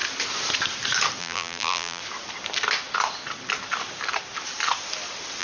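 A dog hidden inside a plush tiger toy snapping and play-biting at a poking finger: an irregular run of short, sharp snaps and clicks.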